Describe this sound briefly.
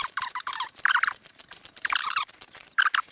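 Socket ratchet working a rusted exhaust header nut on a BMW R1200GS cylinder head.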